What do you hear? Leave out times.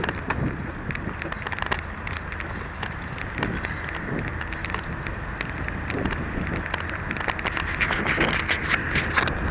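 Minerva mountain bike being ridden with the camera fixed to it.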